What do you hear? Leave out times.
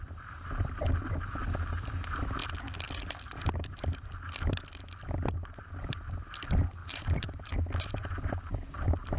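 Windsurf board planing fast over chop: water hissing and spraying off the hull, with frequent sharp knocks as the board slaps the waves. Heavy wind noise buffets the rig-mounted camera's microphone throughout.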